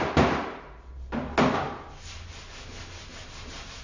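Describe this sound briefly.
Hand block sanding of body filler on a Land Rover bonnet.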